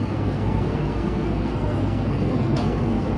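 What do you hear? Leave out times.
Steady background noise of a large hall.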